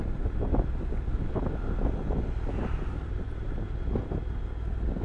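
Motorcycle on the move: wind buffeting the microphone in irregular gusts over the low, steady running of a Honda NC750X's parallel-twin engine.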